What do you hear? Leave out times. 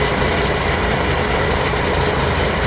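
Heavy diesel engines running steadily at low revs.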